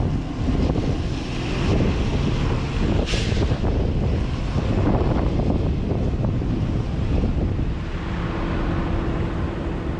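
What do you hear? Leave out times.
A car driving, with steady road and engine noise.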